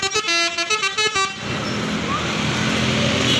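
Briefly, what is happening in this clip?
Pesona Jaya tour bus's basuri telolet horn playing a quick multi-note tune, its notes stepping up and down and pulsing rapidly.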